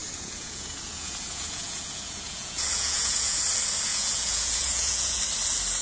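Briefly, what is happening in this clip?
Food frying in a pan: a steady sizzle that jumps abruptly up or down in loudness several times.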